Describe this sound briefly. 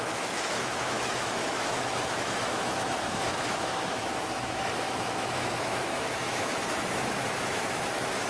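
Motorboat under way through open-sea chop: a steady engine drone beneath heavy wind buffeting the microphone.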